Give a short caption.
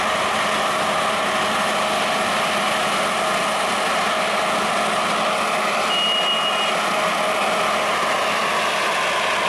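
Rostselmash Torum 780 combine harvester running while harvesting wheat.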